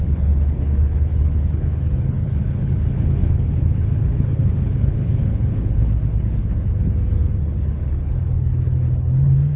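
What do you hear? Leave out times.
Car engine revving up as the vehicle pulls away from a stop.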